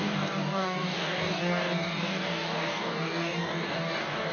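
Several short-track race cars running laps on an asphalt oval, their engines droning together, with engine notes rising and falling as cars go by.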